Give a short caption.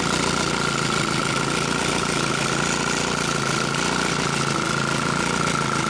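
A 65 cc three-cylinder model five-stroke engine running, its centre cylinder working on the exhaust gas of the two outer ones. It runs steadily.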